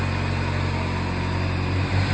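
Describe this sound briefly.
1987 Buick GNX's turbocharged 3.8-litre V6 idling with a steady, even hum.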